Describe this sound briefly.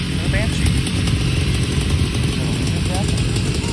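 A race vehicle's engine accelerating hard down a dirt track.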